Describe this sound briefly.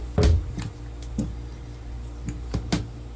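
Tools and parts being handled on a table: scattered irregular clicks, taps and light clatter, over a low steady hum.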